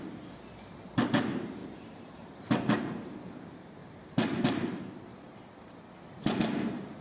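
A series of five loud knocks, each a quick double impact that dies away within about a second. They come at uneven gaps of one and a half to two and a half seconds, over a steady low background rumble.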